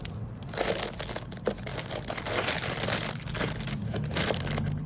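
Clear plastic wrap around a metal lightsaber hilt crinkling and rustling as it is handled, with a few sharp clicks among the crackle. The crinkling starts about a second in and dies away near the end.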